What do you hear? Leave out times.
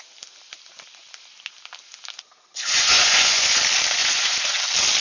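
Food frying in hot oil in a pan, sizzling and crackling.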